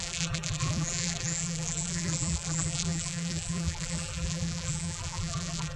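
A steady low rumble, with a run of about ten short high chirps, roughly two a second, starting about half a second in and fading out a little past the middle.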